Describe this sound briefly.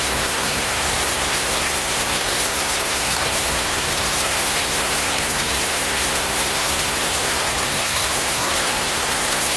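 Steady medium rainfall: an even hiss of rain with many fine drops pattering on a surface.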